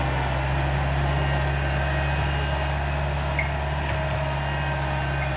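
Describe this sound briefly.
Skid steer engine running steadily under load.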